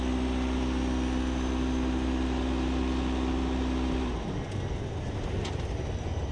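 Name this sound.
UTV engine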